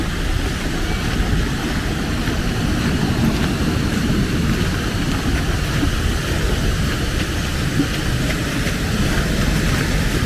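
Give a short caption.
Steady outdoor city ambience: a continuous low rumble of road traffic under an even hiss of rain, with a few faint ticks.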